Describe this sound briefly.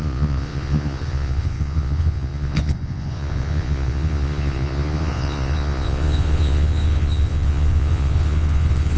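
Road traffic, mostly motorcycles, riding past with their engines running, over a loud steady low rumble.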